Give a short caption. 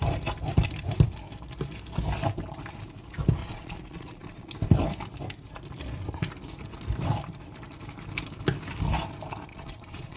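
Thick egusi soup simmering in a pot, with irregular plops and pops over a low bubbling.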